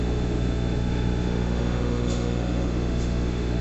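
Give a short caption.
Steady low electrical hum with a thin constant high whine.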